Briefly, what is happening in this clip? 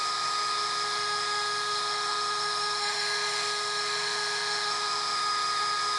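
Trim router on a vertical CNC spinning at a steady high speed, a constant high whine, as it routes a pattern in a plywood sheet.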